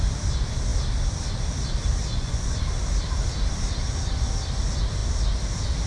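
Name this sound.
fountain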